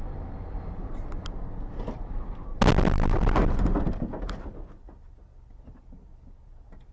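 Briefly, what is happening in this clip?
Steady road and engine rumble from a moving vehicle.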